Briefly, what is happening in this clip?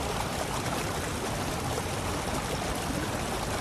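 Running water with a steady, even rush that does not change.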